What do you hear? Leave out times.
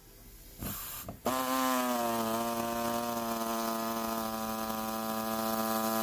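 Handheld electric saw cutting through the sheet steel of a car's rear wheel arch. It starts with a brief burst.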